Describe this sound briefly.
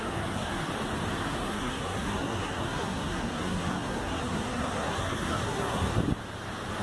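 Steady wind noise on the microphone over the low hum of the Marcopolo Invel motorhome's engine as it drives slowly across the campground grass.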